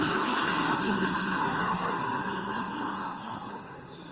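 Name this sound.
breathing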